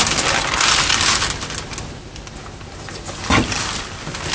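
Sheet of brown paper rustling and crinkling as it is spread over pressed leaves, fading out after about two seconds, then a single soft knock about three and a half seconds in.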